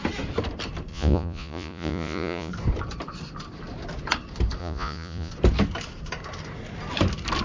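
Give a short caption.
Irregular knocks, thumps and rustling from a person moving about a small sailboat's deck and handling its rigging lines and deck hardware.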